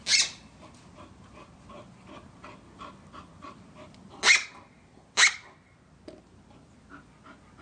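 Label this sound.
dog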